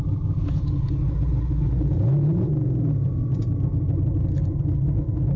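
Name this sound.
car engine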